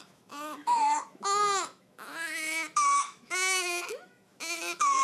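Newborn baby crying in a rapid run of short, high-pitched wails, each under a second, with quick breaths between them.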